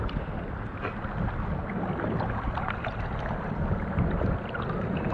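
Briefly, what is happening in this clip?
Seawater sloshing and lapping around a camera held at the surface, with small splashes and knocks.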